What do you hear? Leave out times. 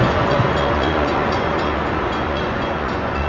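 An Amtrak Acela trainset running away down the track, its rumble dying down steadily as it leaves.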